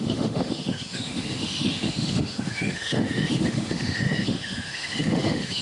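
Several wild birds calling and chirping, with a run of rapid repeated notes from about halfway through, over a steady low rumbling noise.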